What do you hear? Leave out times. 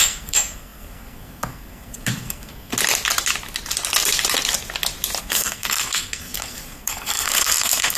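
Lollipop wrappers being crinkled and torn open by hand, in irregular bursts of crackling.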